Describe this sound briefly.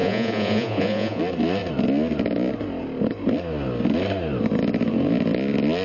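Dirt bike engine revving up and down over and over as the rider works the throttle along a rough single-track trail.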